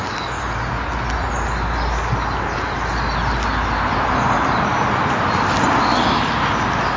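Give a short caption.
Cats chewing and tearing fresh cat grass: faint, irregular crisp crunching clicks over a low steady outdoor hiss.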